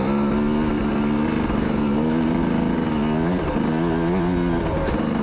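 Two-stroke dirt bike engine running under a rider on an icy trail, its note rising and falling a few times as the throttle is worked on and off.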